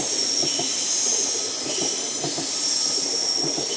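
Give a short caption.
A train running past on the rails, with a high-pitched squeal in several tones over a fast clatter of wheels.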